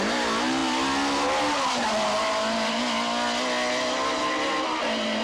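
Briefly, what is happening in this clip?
Competition car engine at full throttle, very loud, its pitch climbing and dropping again and again as the driver works through the gears and lifts for the bend.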